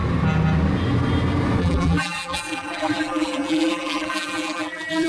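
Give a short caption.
Truck air horns sounding in long held multi-tone blasts as lorries drive past, over the rumble of their diesel engines.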